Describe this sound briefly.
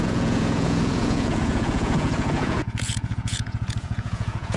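Small engine of a Snowdog tracked snow machine running steadily under way.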